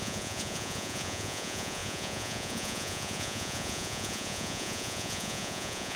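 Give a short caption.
Steady rumble and hiss of a sightseeing bus riding through city traffic in heavy rain, heard from inside behind its rain-streaked window.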